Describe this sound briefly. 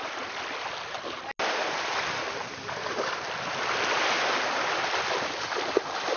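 Shallow seawater swishing and splashing around legs as someone wades in, with small wavelets washing over the pebbly shallows.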